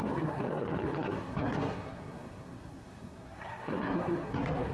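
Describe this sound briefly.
Aerial fireworks shells bursting.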